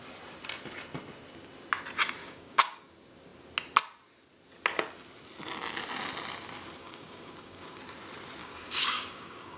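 UCO Stormproof match struck against the box's striker: a few sharp scrapes, then it catches about four and a half seconds in and burns with a steady hiss. Near the end a short burst of hissing as the burning match head is plunged into a glass of water.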